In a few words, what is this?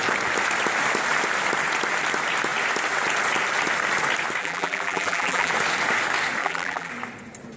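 applause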